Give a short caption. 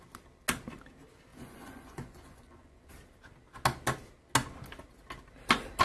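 Irregular small clicks and taps of plastic wire connectors being fitted onto a circuit board's pin headers while the board is handled inside a soldering station's metal case.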